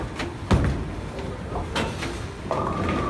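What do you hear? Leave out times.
Bowling alley din: a bowling ball lands with a heavy thud on the wooden lane and rolls away, among knocks and clatter from the lanes.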